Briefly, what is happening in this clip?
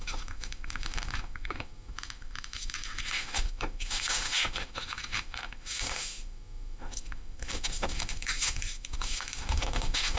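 A sheet of paper being folded and creased by hand into a paper airplane: soft crinkling and crackling as the folds are worked and pressed.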